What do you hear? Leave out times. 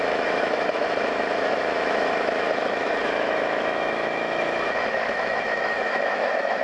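Engine of a moving vehicle running steadily at cruising speed, a continuous drone with slight rises and falls in pitch.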